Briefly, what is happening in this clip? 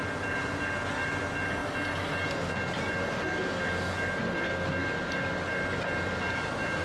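Rail maintenance work train with an excavator grapple on its gondola cars, running with a steady high whine. There are occasional clunks.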